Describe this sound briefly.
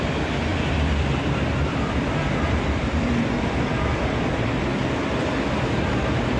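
Engines of vintage GAZ cars running, a steady low-pitched sound with no pauses.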